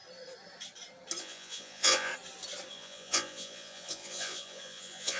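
Spatula clanking and scraping against a large metal wok while stirring pork adobo in its sauce: about five sharp knocks, the loudest a little over one and a half seconds in.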